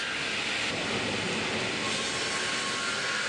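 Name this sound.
circular sawmill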